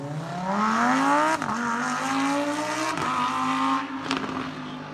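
A car's engine accelerating hard away, its revs climbing, dropping briefly at two upshifts about a second and a half and three seconds in, then holding steady as it pulls off.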